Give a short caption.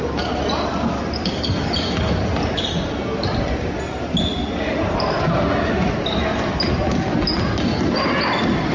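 Basketball game in a gymnasium: the ball bouncing on the hardwood court and sneakers squeaking, over indistinct spectator chatter.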